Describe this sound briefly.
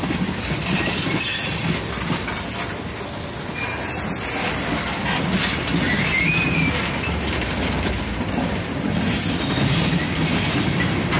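Train rolling on the track: a steady low engine drone with rail noise and brief squeals from the wheels.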